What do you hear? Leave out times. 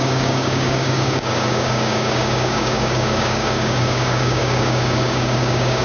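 Boat engine running at a steady cruising drone, with the rush of water and wind from the boat under way.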